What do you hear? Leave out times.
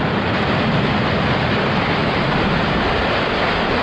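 A small moorland stream, the headwaters of the River Barle, rushing and tumbling down a stony channel and over a cascade. It makes a steady noise of flowing water that changes in tone a few times.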